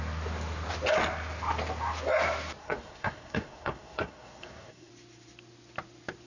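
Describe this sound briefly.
Cut-together handling sounds.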